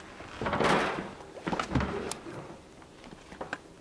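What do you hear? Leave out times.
Scattered knocks and clicks of tackle being handled on a fishing boat's deck.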